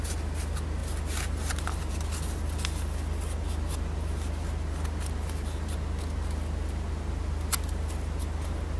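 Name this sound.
paper folding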